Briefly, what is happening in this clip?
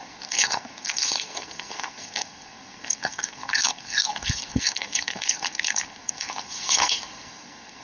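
A Shih Tzu's mouth and nose sounds picked up at close range by a clip-on microphone: wet licking and lip-smacking mixed with snorts. They come in irregular runs of quick clicks broken by short pauses.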